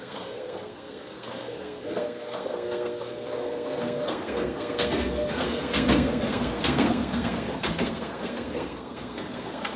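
Top-loading washing machine spinning with a comforter bunched to one side, its tub out of balance: a rising rumble with a run of knocks and bangs that peaks about five and a half to six and a half seconds in as the machine jumps, then eases. Steady wavering tones sound through the first half.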